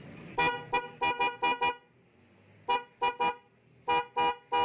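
A pair of Denso snail-type electric horns, wired through a relay, sounded in a string of short toots: about six quick ones, then two groups of three, then one more. They sound clear and full now that the wiring is correct and they no longer rub against the body.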